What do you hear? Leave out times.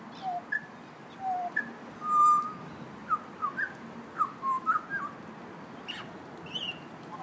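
Australian magpie singing a quiet, rambling warble of short whistled notes and slurred glides, irregularly spaced.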